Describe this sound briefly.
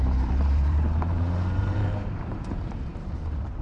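Car engine running as the sedan pulls away and drives off.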